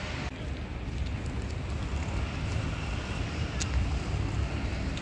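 Outdoor city ambience: a steady low rumble with a few faint ticks.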